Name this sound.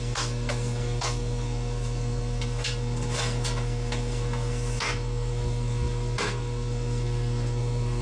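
firewood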